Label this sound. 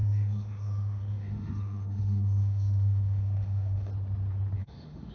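birds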